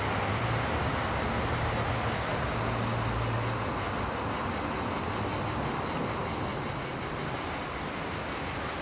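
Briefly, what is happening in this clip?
Crickets chirping steadily in a high, pulsing trill.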